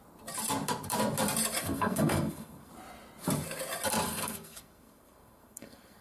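Metal dipstick rattling and scraping as it is drawn out of and pushed back into its tube on the stopped 200Tdi diesel, checking the oil level after a refill. Two bouts of clatter, the second shorter, about three and a half seconds in.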